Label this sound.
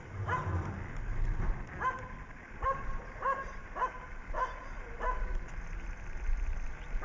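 dog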